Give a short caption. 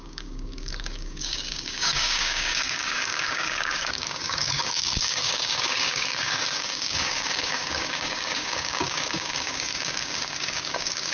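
An egg frying in hot oil in a frying pan.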